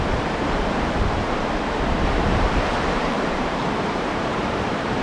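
Shallow river rapids: water rushing steadily over and around rocks, an even rushing noise.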